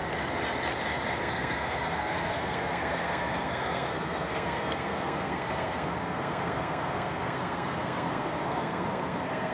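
Mohawk, Adirondack & Northern diesel locomotive rolling slowly past, its engine running steadily.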